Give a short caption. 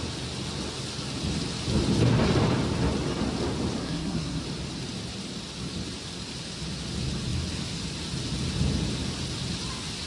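Heavy rain pouring down steadily.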